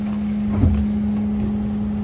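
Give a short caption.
A refuse lorry's rear packer (Faun Variopress body) crushes a mattress over a steady hydraulic hum. Irregular sharp cracks and snaps come through as the mattress breaks up, most of them in the first two-thirds.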